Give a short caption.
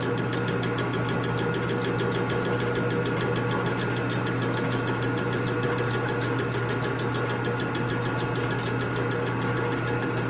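Machine tool running steadily through a cut on a billet motorcycle rear brake caliper bracket, a constant mechanical hum with a fast, even ticking over it.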